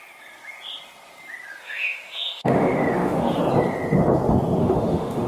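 A common chaffinch gives faint scattered chirps, then a little under halfway through a loud rumble of thunder cuts in suddenly and keeps rolling, drowning out the bird.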